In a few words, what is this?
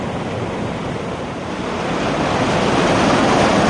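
floodwater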